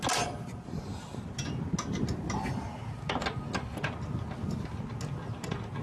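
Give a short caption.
Handling noise as the camera is picked up and repositioned: fingers rub and tap over the microphone, making scattered clicks and knocks over a steady low background noise.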